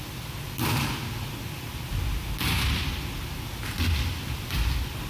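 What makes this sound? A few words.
volleyball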